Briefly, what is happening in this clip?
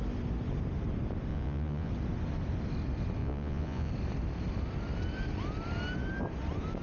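Steady wind rumble on the microphone and road noise from a car driving in city traffic.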